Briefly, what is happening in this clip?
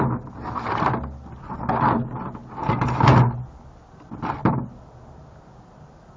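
Hard plastic and wire scrap from a CRT monitor's deflection yoke being handled and pulled apart on a table.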